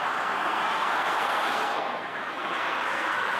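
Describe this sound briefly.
Lockheed Martin CC-130J-30 Hercules flying low overhead on approach with its gear down, its four Rolls-Royce AE 2100 turboprops giving a steady propeller drone that swells and dips a few times.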